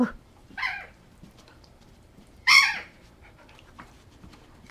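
A dog barking in play: two short barks within the first second and a louder, sharper bark nearly three seconds in.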